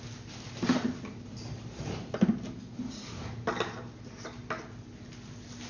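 Plastic bottles handled and set down: a handful of light knocks and clicks of plastic against a hard surface, spread a second or so apart.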